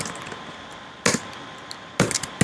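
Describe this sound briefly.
Typing on a computer keyboard in short, irregular bursts.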